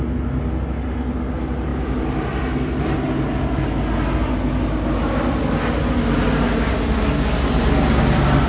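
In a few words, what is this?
gong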